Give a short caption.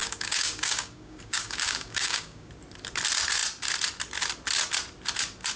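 Moyu RS3 M Maglev magnetic 3x3 speed cube being turned fast: rapid bursts of plastic clicking and clacking from the layer turns, broken by short pauses.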